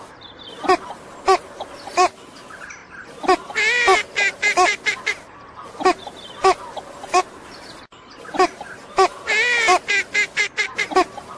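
Female northern shoveler quacking in repeated runs: a drawn-out arching quack followed by a quick series of short quacks, coming in bursts every second or two.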